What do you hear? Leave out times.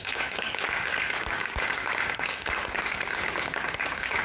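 Audience applauding, breaking out all at once and continuing as a steady patter of many hands clapping.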